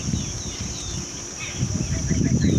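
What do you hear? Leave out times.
Small birds chirping.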